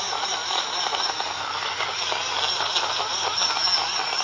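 Portable battery-powered mini blender running steadily, its small motor spinning the blade through a smoothie of frozen pineapple, orange juice and water to break up the last chunks.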